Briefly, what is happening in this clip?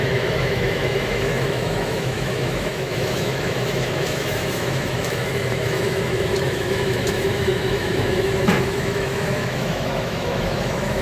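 A steady mechanical hum runs throughout.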